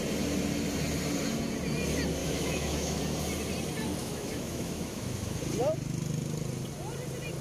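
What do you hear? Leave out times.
Motorcycle engine idling steadily in street traffic.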